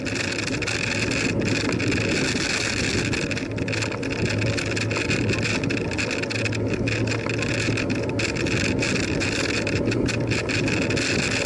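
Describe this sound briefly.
Steady rush of wind over the microphone and tyre noise from a bicycle rolling along a tarmac road.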